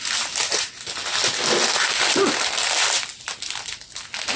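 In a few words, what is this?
plastic packaging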